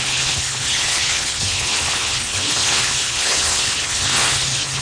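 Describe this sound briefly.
Ground beef sizzling in butter on a Blackstone flat-top griddle at searing heat as the balls are smashed thin with a spatula, a steady frying hiss with faint scrapes of the spatula on the steel plate.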